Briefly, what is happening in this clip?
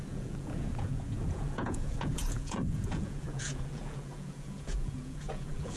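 A boat's engine idling with a steady low hum, while knocks and clatters of fishing gear being handled on the deck come several times.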